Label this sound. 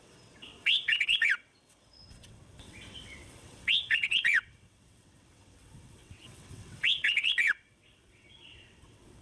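bulbul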